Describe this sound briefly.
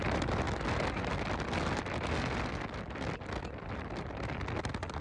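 Loud wind buffeting the microphone of a phone carried by a passenger on a moving motorcycle, a steady rush with a gusty flutter.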